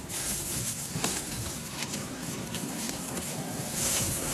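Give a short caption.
Hand digger chopping and scraping through soil and dry grass roots in short crunches.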